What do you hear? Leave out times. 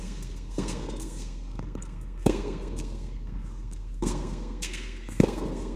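Tennis rally on an indoor hard court.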